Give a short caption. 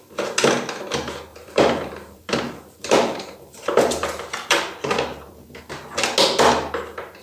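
Irregular plastic knocks, taps and clicks from handling the black plastic body and parts of a Nilfisk E 140.3 pressure washer while it is taken apart by hand.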